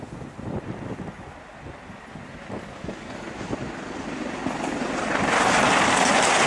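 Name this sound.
steam train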